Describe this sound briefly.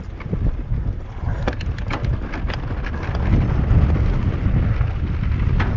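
Norco Sight VLT electric mountain bike descending a dirt trail: tyres rolling over rough ground with a steady rumble, and the chain and frame rattling and clicking over bumps.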